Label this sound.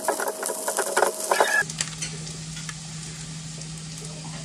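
frying food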